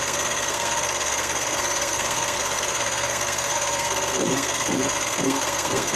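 Steady hum and hiss from the transfer of a silent home movie, with a run of short, low pitched notes at about two a second starting about two-thirds of the way through.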